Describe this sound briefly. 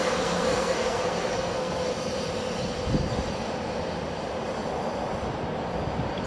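GBRf Class 66 diesel locomotive approaching and passing close: its two-stroke EMD V12 engine and wheels grow steadily louder.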